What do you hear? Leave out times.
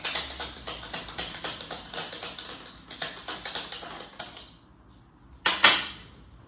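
A deck of tarot cards being shuffled by hand.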